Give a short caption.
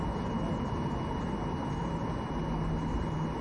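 Cabin noise of a Boeing 737 moving on the ground, heard from a window seat over the wing: a steady jet-engine roar and rumble.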